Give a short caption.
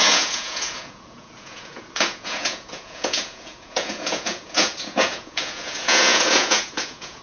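Statue packaging being unpacked by hand: irregular clicks, scrapes and crackles of cheap low-density styrofoam inserts and wrapping being pulled apart and handled, with several longer rustling stretches.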